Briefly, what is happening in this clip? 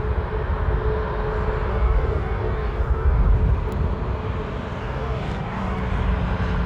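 Airbus A320neo jet engines running at low power while the airliner rolls on the ground: a steady hum over a low rumble.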